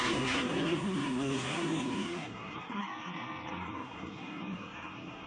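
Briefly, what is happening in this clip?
A drifting car's engine revving hard while its tyres squeal and skid sideways.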